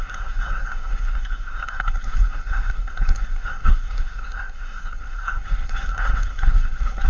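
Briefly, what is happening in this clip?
Mountain bike descending a rocky dirt trail at speed: wind buffeting the camera microphone over tyre noise and the bike's rattle, with sharp knocks from rocks and bumps.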